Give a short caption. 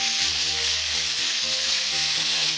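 Carrot and green vegetable pieces sizzling in hot oil in an aluminium kadai, stirred and turned with a spatula. The frying hiss runs steadily under the stirring.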